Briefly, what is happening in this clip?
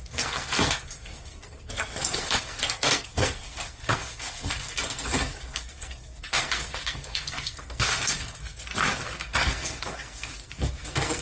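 Footsteps and knocks inside an old house: irregular clicks and thuds.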